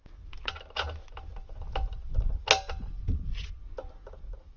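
Plastic air hose's fitting being handled and pushed into a brass quick-lock coupling on an air compressor: a run of small metallic clicks and knocks, with a sharper click a little past halfway, over low handling rumble.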